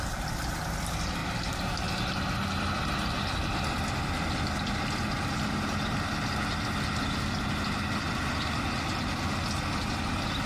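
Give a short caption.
Diesel engine of a 6x6 airport fire truck running steadily as it drives slowly and sprays water from its bumper nozzles.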